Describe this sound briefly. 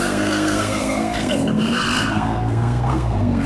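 Dirt bike engine revved hard again and again.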